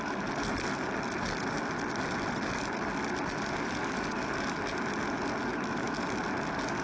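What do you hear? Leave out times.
Steady engine and wind noise from a vehicle being ridden along a city street.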